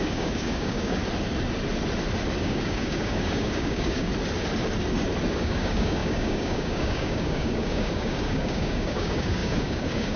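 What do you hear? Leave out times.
Freight train of hopper cars rolling past: a steady, loud rumble with the clatter of steel wheels on the rails.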